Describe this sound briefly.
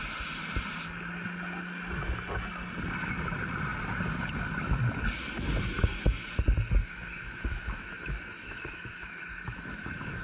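Scuba diver's regulator breathing underwater.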